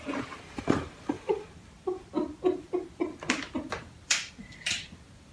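A cat caught in a bag's handle moving about with the bag: a quick run of soft thumps, about four a second, then a few sharp crinkles of the bag.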